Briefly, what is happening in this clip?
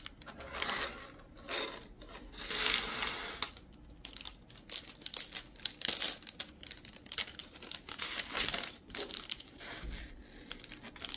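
Loose Lego bricks clattering and clicking against each other and the tabletop, with a clear plastic bag rustling and crinkling as the pieces are tipped out and moved about.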